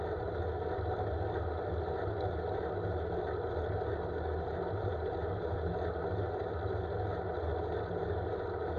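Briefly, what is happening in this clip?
Steady wind rush and road noise on a camera mounted on a road bike's handlebars while riding along an asphalt road, with a fluttering low rumble from the wind.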